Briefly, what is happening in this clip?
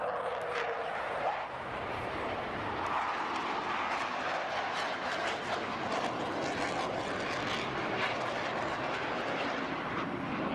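Loud, steady jet noise from a Blue Angels F/A-18 Hornet flying past and climbing away with its smoke on.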